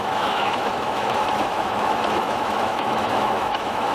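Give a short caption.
A car driving on a wet highway in rain, heard from inside the cabin: steady tyre and road noise, with a few brief swishes of the windscreen wiper.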